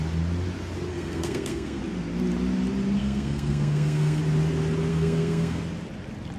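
A motor engine running, its pitch slowly rising and falling before fading near the end, with a few short clicks.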